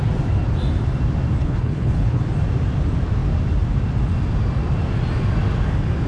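Steady city street traffic: a continuous low rumble of motorbikes and cars on the road beside the sidewalk.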